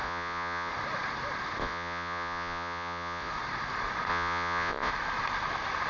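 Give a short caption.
Shallow water running over the rock of a cascading waterfall: a steady rushing hiss, with a few sharp clicks.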